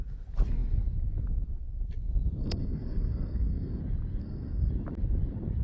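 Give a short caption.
Wind buffeting the microphone: a steady low rumble, with a few faint clicks.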